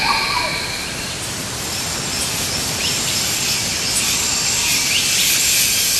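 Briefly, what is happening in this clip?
Tropical forest ambience: insects trilling steadily at a high pitch.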